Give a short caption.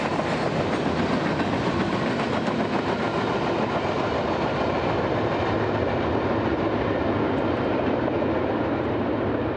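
Empty covered hopper cars of a freight train rolling steadily past at close range.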